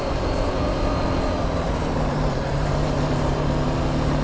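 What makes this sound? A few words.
motorcycle engine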